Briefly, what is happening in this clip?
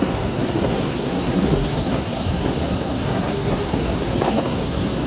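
Steady, even hiss of rushing water, with faint voices under it.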